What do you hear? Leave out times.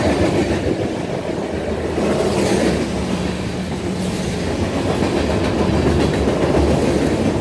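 Freight train cars (covered hoppers, tank cars and boxcars) rolling past close by, their steel wheels clicking over the rail joints over a steady rumble.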